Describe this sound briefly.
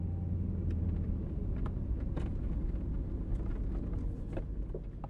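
Plow truck's engine running under load, swelling and easing off repeatedly as it pushes its front plow into a heavily drifted snowbank, just barely getting through. A constant low rumble runs underneath, with scattered sharp clicks and knocks.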